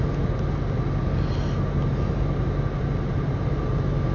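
A steady low mechanical hum with a faint high steady tone above it, even in level throughout.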